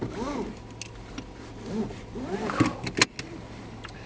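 Car cabin sound: a steady low hum of the car running, with a faint murmured voice twice and two sharp clicks near the end.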